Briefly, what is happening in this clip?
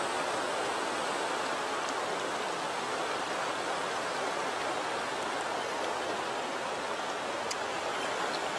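Shallow mountain stream running over rocks, a steady rushing, with a few sharp clicks.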